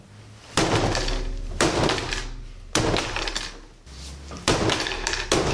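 Five sharp bangs about a second apart, each trailing off in a rattling clatter, as a laptop hard drive is forcibly wrenched out of its bay and the laptop knocks against the wooden table.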